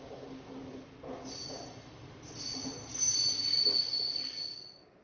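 A train rolling along the rails with a rumbling clatter and high steel wheel squeal, which sets in about one and a half seconds in, is loudest around three and a half seconds in, and stops near the end, leaving a quieter rumble.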